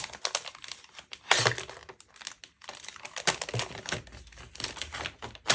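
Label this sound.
plastic packaging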